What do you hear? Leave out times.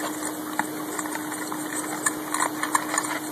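Two dogs eating dry kibble from their bowls: faint, scattered crunching of the food and small clicks of it against the bowls.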